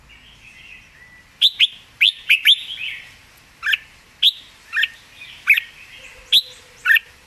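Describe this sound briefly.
Red-whiskered bulbul singing.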